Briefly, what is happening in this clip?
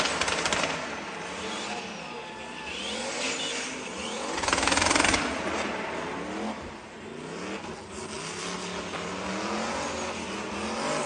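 El Camino's engine being revved up and down over and over during a burnout.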